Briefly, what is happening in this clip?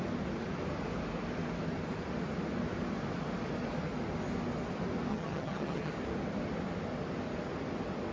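Tangara double-deck electric train pulling out of an underground station platform: a steady, loud rumble of motors and wheels, echoing off the station walls.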